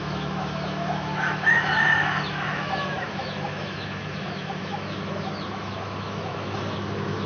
Ubud, Bali, Indonesia - Roosters of Ubud
Roosters are everywhere in Bali - these guys where found by the side of the road, kept in baskets to sell (I presume) - H4n, Stereo Internal Mics, 120 degrees
Kabupaten Gianyar, Bali, Indonesia, 13 April 2014, 10:00